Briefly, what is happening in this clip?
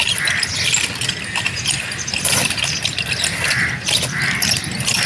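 Birds calling among the trees in a steady run of short repeated calls, with scattered sharp clicks throughout.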